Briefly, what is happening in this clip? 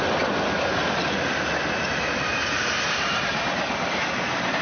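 Santa Fe freight train's diesel locomotives approaching and passing close by.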